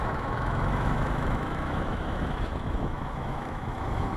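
Steady riding noise from a motorcycle moving through city traffic: the bike's engine running under a continuous rush of wind and road noise on the rider-mounted camera, without pauses.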